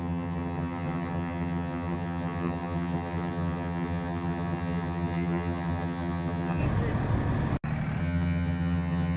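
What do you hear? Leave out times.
Fire apparatus diesel engines idling with a steady low rumble.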